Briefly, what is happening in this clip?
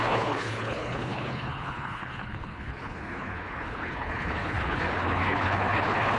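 Toyota GR Yaris on its stock resonated exhaust with the standard particulate filter, its turbocharged three-cylinder engine pulling hard past and away in several passes. The engine note swells and rises through the gears.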